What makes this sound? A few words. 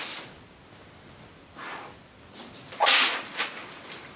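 sword cut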